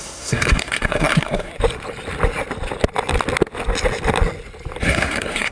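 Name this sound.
hog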